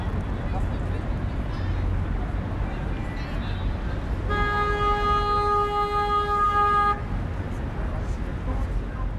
Crowds and Traffic - 7th. Avenue, New York, NY, USA
Crowds cheering and traffic on 7th Avenue. Recorded with a Mix Pre 3 and 2 Beyer lavaliers.